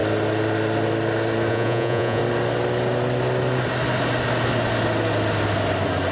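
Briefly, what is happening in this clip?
Sport motorcycle engine pulling at part throttle in third gear.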